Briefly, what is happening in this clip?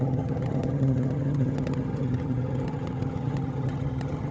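Ski-Doo Gen 5 Turbo snowmobile's turbocharged two-stroke engine running at a steady idle through a GGB trail can aftermarket exhaust.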